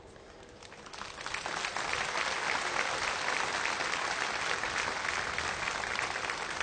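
Audience applauding, a dense patter of many hands clapping that swells about a second in and starts to die down near the end.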